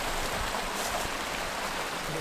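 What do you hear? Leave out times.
Shallow river running over rocks.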